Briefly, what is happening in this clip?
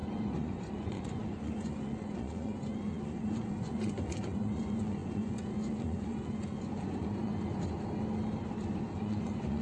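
Scania truck's diesel engine running steadily while under way, heard from inside the cab, with a constant low hum and tyre and road noise.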